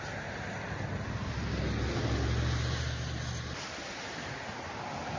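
A vehicle driving past on the road, a rushing tyre-and-engine noise with a low rumble that swells to its loudest about two and a half seconds in and then fades.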